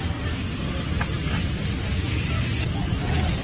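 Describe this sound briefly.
Outdoor countryside ambience: a steady high-pitched insect drone over a low rumble, with a few faint clicks.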